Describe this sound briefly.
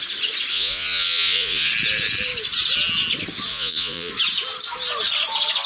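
Countryside ambience.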